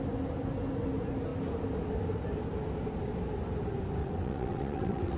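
Doha Metro train running through a tunnel, heard from inside the car: a steady rumble of the running gear with a faint motor whine that slowly falls in pitch as the train slows.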